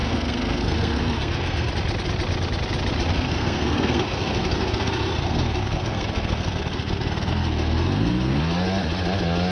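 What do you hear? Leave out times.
Enduro dirt bike engine revving unevenly at low speed, the throttle blipped on and off as the bike climbs over rocks in a creek bed.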